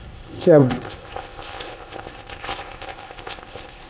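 Paper pages rustling and turning, a faint irregular crinkling for about three seconds, as a Bible passage is looked up.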